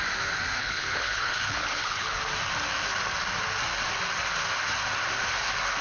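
Tomato and onion-paste masala frying in oil in a nonstick pan, a steady sizzle as it is stirred with a wooden spatula; the masala is being fried down until the oil separates.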